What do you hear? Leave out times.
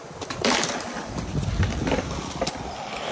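Skateboard wheels rolling and rumbling on concrete, broken by clusters of sharp clacks as the board strikes the ground and the concrete pad during nose manual attempts.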